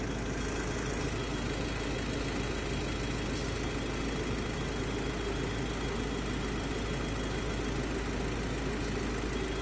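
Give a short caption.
Ashok Leyland bus engine idling steadily, with a few sharp clicks.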